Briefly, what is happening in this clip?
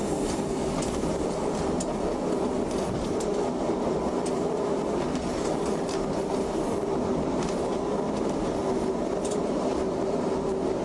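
Regional diesel passenger train running steadily, heard from inside: a continuous engine and running hum with irregular clicks of the wheels over the rail joints.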